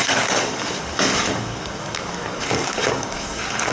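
Foam-sheet and paper packing wrap rustling and crinkling as it is pulled off a parcel and the comic books inside are handled, in irregular crackly rustles, loudest at the start with a sharp crackle near the end.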